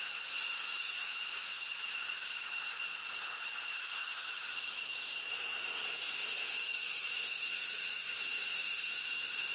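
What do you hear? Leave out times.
F-15 fighter jet engines running at ground idle: a steady high-pitched whine of several tones over a rushing hiss.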